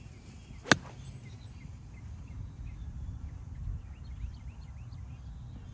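A lob wedge striking a golf ball on a short approach shot: one sharp click about half a second in. Afterwards birds chirp over a low wind rumble.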